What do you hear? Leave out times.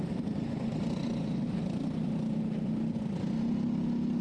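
Small single-cylinder racing kart engine heard from on board, running hard and steady at racing speed. Its pitch rises and dips slightly as the throttle changes.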